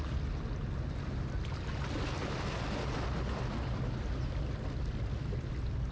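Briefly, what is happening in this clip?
Wind buffeting the microphone, with waves washing.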